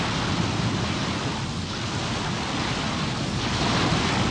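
Steady rushing of wind and sea, a noisy roar that slowly swells and eases, as of a warship's hull pushing through the waves.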